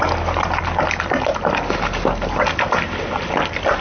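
A bear eating grain-and-corn porridge from a metal trough: a run of irregular wet smacking and chewing clicks as it works its mouth through the food.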